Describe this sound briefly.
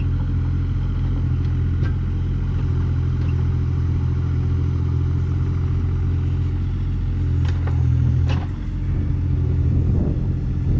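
Kubota KX040 mini excavator's diesel engine running steadily while it works a tilting grading bucket along a ditch.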